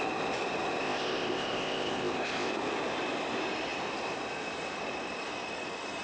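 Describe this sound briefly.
New York City subway train running along the station platform: a steady rumble of steel wheels on the rails, with a high wheel squeal that comes and goes.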